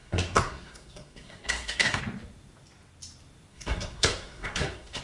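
Small plastic clicks and knocks from hands handling and working loose parts inside the opened plastic housing of a Bang & Olufsen Beolink 7000 remote control during disassembly. A few sharp clicks come in clusters, about half a second, two seconds and four seconds in.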